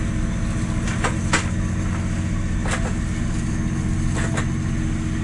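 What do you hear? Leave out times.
Ship's engine droning steadily, heard inside the wheelhouse as a low hum with several steady tones. Occasional short, sharp clicks are heard over it.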